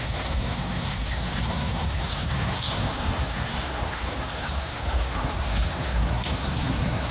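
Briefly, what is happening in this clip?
Rain falling on a lake's surface.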